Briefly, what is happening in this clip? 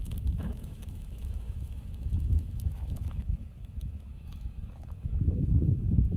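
Water poured from a plastic container into an old metal kettle.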